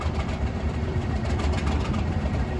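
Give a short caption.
Class 37 diesel locomotive's English Electric V12 engine starting up and building. It runs rough.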